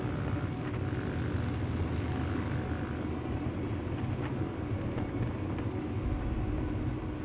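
Motorcycle engine running steadily at cruising speed, heard from a camera mounted on the bike, with wind noise on the microphone.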